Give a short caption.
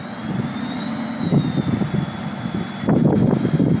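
Succi-Lift SR5 hooklift tilting its bin rearward, driven by the truck's idling engine through its hydraulic pump: a steady high whine over the engine.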